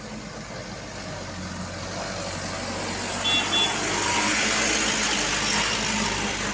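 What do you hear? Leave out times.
Heavy diesel truck engine running at low speed as a loaded truck creeps through mud on a hill, growing louder.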